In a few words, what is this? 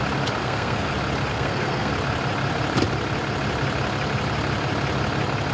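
fire engine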